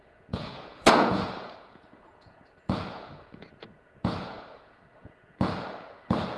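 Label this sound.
gunshot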